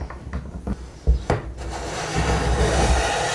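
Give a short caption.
Hand bench plane cutting shavings from a red oak board.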